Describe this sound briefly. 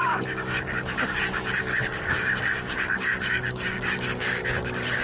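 Ducks quacking and a domestic goose honking.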